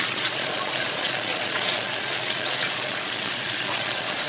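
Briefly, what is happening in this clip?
Aquarium overflow water spraying from a drilled pipe and splashing through bio-balls in a DIY sump, a loud steady rush.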